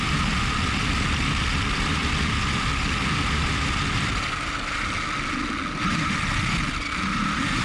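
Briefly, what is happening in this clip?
Onboard sound of an HSP XSTR Pro electric RC car on a 3-cell LiPo driving over grass: a steady high whine from the motor and drivetrain over a rumble of wind and tyres on the turf.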